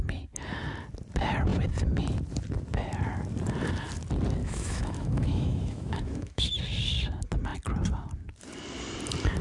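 Hands brushing and rubbing directly on a Blue Yeti microphone: a dense, continuous run of rumbly scrapes and small taps.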